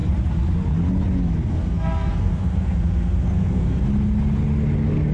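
Car engines running close by in a steady low rumble, with a short car horn toot about two seconds in and an engine starting to rev up near the end.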